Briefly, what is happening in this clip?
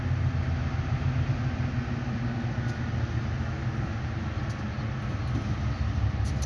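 Diesel-electric locomotives hauling a heavy bauxite ore train, approaching with a steady low engine drone that grows slightly louder.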